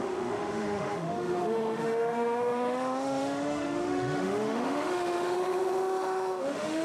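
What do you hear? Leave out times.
Several speedway sidecar outfits' engines racing together on a dirt track, loud and overlapping. Their pitches rise and fall again and again with the throttle as the machines accelerate and back off.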